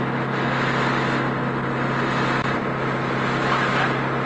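Steady drone of idling airport ramp machinery beside a parked airliner, with a constant low hum under an even rushing noise. It dips briefly about halfway through.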